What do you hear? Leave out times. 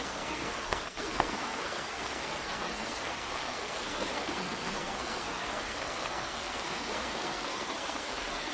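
A mountain creek rushing steadily: an even, unbroken sound of flowing water.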